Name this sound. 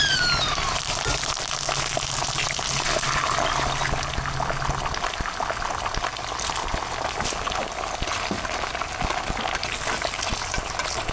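frying pan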